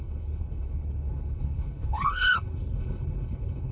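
Steady low rumble of a van's cabin. About two seconds in comes one short, high-pitched cry that rises and then falls, the loudest sound here.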